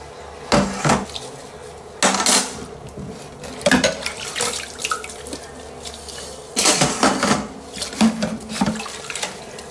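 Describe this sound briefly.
Ceramic dishes and cutlery clinking and clattering at a kitchen sink as they are scrubbed with a sponge and set down, in irregular knocks with busier spells. A faint steady hum runs underneath.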